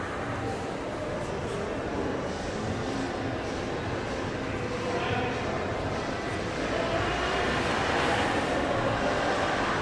Cl., Medellín, Belén, Medellín, Antioquia, Colombia - Mall Alpes
Se escucha personas hablando, el sonido de bus, el sonido de cosas siendo arrastradas, el viento, música.
Valle de Aburrá, Antioquia, Colombia